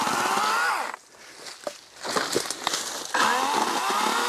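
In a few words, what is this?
electric chainsaw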